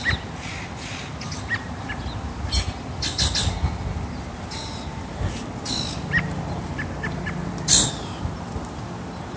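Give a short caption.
Grackles calling in the background.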